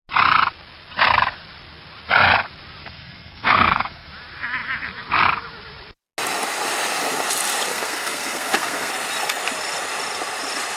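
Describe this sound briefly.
Wild stallions squealing as they fight.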